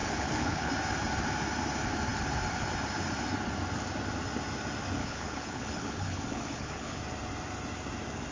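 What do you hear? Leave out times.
Kubota M6040SU tractor's diesel engine running steadily while pulling a rotary tiller through flooded paddy mud. It grows gradually fainter as the tractor moves away.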